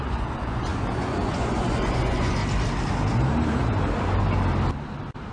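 Busy road traffic: engines running over a steady wash of tyre and road noise, with one vehicle's engine rising and falling in pitch a little past the middle. The noise drops off abruptly about four and a half seconds in.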